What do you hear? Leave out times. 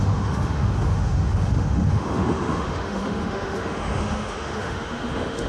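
Small box truck driving past on a narrow street.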